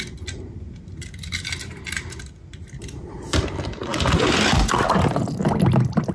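Toy cars being stirred and pulled about in a plastic tub of yellow slime: wet squishing with small plastic clicks and clatters. The activity is loudest from about three and a half to six seconds in.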